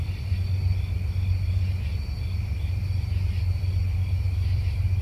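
Night insects chirping in a steady, pulsing chorus over a louder steady low rumble.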